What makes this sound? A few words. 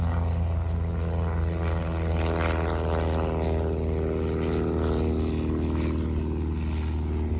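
propeller plane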